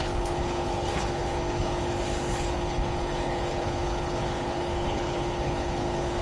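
A steady machine or electrical hum with several held tones over a low rumble, broken by a few faint clicks.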